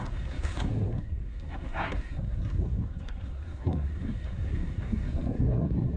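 Wind buffeting a helmet-mounted GoPro's microphone while a mountain bike rolls fast down a dirt singletrack: a loud, steady rumble with the tyres on dirt and short clicks and knocks as the bike rattles over roots.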